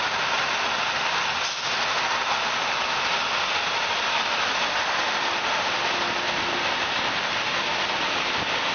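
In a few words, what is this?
diesel train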